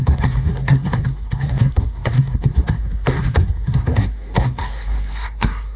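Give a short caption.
Fingers typing on a laptop keyboard.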